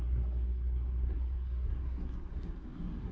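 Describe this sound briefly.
Car driving, heard from inside the cabin: a steady, heavy low rumble of engine and road noise.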